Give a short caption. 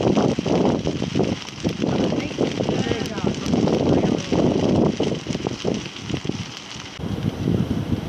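A large bonfire of pruned green branches burning, its flames rushing and crackling in uneven surges.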